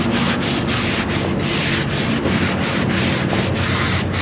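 Paper towel held in tongs rubbed back and forth across a hot steel griddle top, spreading seasoning oil: a rhythmic scrubbing swish, about three strokes a second.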